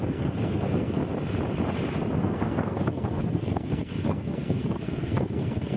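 Steady engine and road noise of a moving shared Tata Sumo jeep, heard from inside the cabin, with wind buffeting the microphone.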